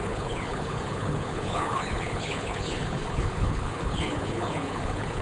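Steady buzzing background noise, as from a fan or mains hum, with a few faint higher wavering sounds about two to three seconds in.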